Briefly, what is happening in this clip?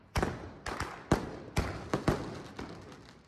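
Aerial fireworks bursting.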